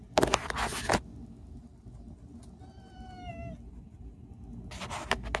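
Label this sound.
kitten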